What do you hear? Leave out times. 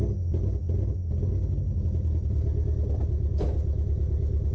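A Nissan Patrol winch truck's LS1 V8 engine running at idle.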